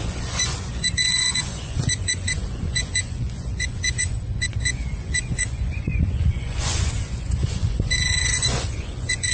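Handheld metal-detecting pinpointer beeping as its probe is worked through loose soil in the dig hole, signalling a metal target. The short high beeps come singly and in quick runs, faster as the probe nears the target. Soft scraping of soil and gloved hands sits beneath.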